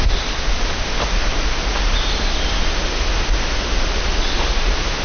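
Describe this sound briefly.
Steady rushing outdoor noise with a heavy low rumble and irregular low thumps, with a few faint, short high chirps over it.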